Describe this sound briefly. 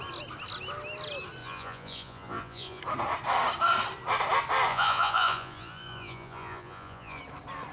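Natural chorus of many wild birds calling over one another.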